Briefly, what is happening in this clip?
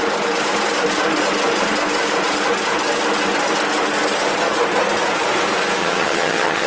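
Soviet 1K62 screw-cutting lathe running under power while machining a PTFE bushing: a steady mechanical whir with several gear tones from the headstock over a hiss.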